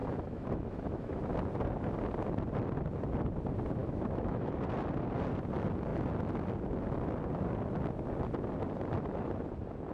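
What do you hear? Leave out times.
Steady wind rushing over the microphone of a camera riding on a moving electric scooter. There is no engine note, only an even roar.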